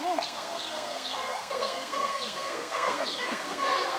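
Indistinct chatter of many visitors' voices, with a small bird chirping repeatedly, about two short high calls a second.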